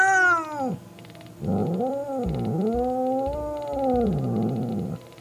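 Mother cat yowling in warning: one drawn-out call that rises and falls, then after a short pause a longer wavering one, threatening the other cat away from her kitten.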